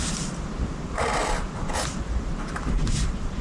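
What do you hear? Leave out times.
Pencil lead scratching on paper, writing lowercase j's one after another.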